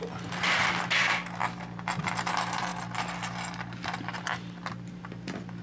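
Metal necklace chains clinking and jingling as they are handled, with a loud cluster of clinks about a second in and lighter scattered ticks after.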